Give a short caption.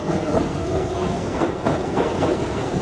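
New York City subway train running, heard from inside the car: a motor whine rising slowly in pitch as the train picks up speed, with wheels clacking over the rails and the rumble growing louder.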